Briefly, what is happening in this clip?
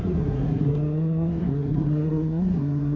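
Motorcycle engine heard from the moving bike with wind rushing past.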